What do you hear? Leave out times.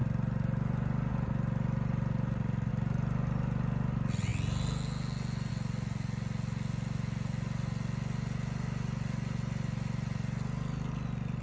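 Honda GX120 single-cylinder engine running the generator steadily.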